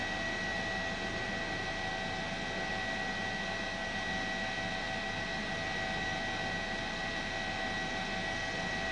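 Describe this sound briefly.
Airbus H145's twin Arriel 2E turboshaft engines and rotor running, heard inside the cockpit: a constant turbine whine with a high steady tone over a dense rushing noise.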